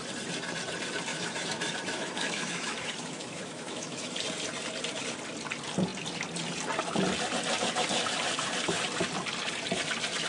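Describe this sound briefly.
A faucet runs steadily into a utility sink, the water splashing over a painted Bakelite radio cabinet piece while a brush scrubs off paint softened with oven cleaner. A few sharp knocks sound along the way.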